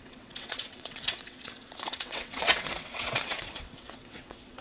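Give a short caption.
Foil wrappers of 2020 Panini Select Baseball card packs being handled and torn open by hand, crinkling and crackling in repeated bouts.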